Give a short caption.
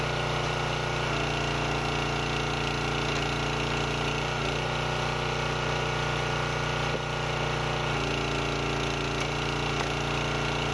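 Champion 27-ton hydraulic log splitter's small gas engine running steadily.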